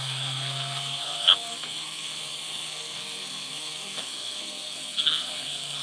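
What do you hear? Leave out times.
Drilling machine running with a steady whine as its bit cuts into a metal plate.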